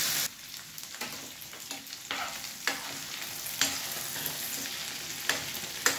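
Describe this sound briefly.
Potato strips frying in oil in a nonstick pan, a steady sizzling hiss.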